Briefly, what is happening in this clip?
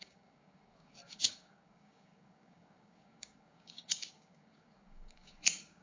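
Titanium tactical pen's mechanism being worked by hand: a series of sharp metal-on-metal clicks and snaps at irregular intervals.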